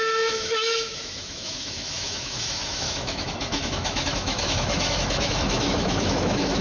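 A 12¼-inch gauge steam locomotive sounds its whistle, which breaks off and gives a short second toot about a second in. Then come steam hiss and quick, even exhaust beats that grow louder as the engine approaches and passes close by.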